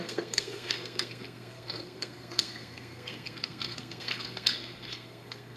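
Irregular clicks, clinks and knocks of fire hose couplings and hose being handled in a metal bumper hose tray while a female coupling is hooked onto a male end, with the sharpest knock just after the start.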